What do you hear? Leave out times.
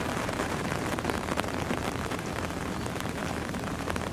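Steady rain falling, a continuous hiss with a dense patter of drops hitting a hard surface.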